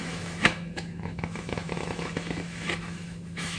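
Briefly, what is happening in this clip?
Inflated vinyl beach balls being handled and rubbed by hand: scattered squeaks, rubs and crinkles of the plastic.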